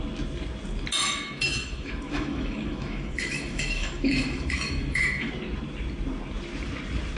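Metal fork clinking and scraping against a plate while eating: about eight short ringing clinks, the loudest a little over half a second in.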